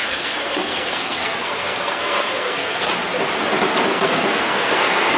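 Street ambience: a steady rush of traffic-like noise, with a few light knocks and clicks, one less than a second in and several between three and four and a half seconds in.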